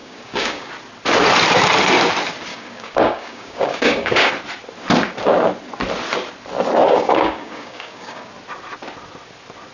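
Rustling of plastic packaging and a cardboard box, then several sharp knocks as items, among them a metal tin, are set down on a wooden floor.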